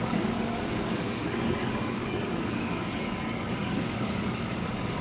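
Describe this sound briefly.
Steady drone of farm machinery: a tractor pulling a grain cart, with a John Deere combine running close alongside.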